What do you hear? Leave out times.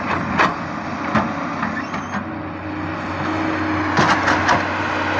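JCB JS215 tracked excavator's diesel engine running steadily while it digs and shifts snow, with repeated sharp clanks and knocks from the working machine in two busy spells.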